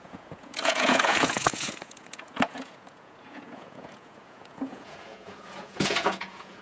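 Dug-out rocks and earth tipped from a bucket onto snow: a crunching rattle lasting about a second. A single sharp knock follows, and a second, shorter crunch of rock comes near the end.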